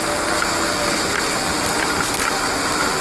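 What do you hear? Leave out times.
A cardboard shipping box being cut open with a utility knife and handled: scattered small scrapes and clicks.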